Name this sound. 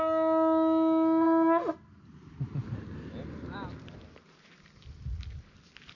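conch shell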